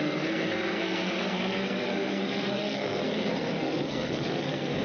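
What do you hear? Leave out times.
Engines of several ice-racing sports cars running hard as they slide past on the ice, the engine pitch rising and falling as they rev and pass.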